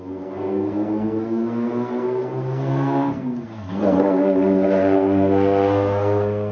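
A vehicle's engine revving hard. Its pitch climbs for about three and a half seconds, drops sharply, then climbs again at its loudest before fading near the end.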